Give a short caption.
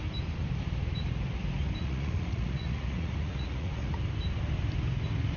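Cleaver chopping vegetables on a thick wooden chopping block.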